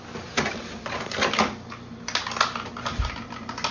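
Cardboard gift box being opened and handled: a few irregular clicks and scrapes of the cardboard lid and box, with a low thump a little after three seconds in.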